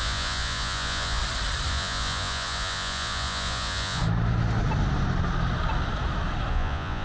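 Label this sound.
fountain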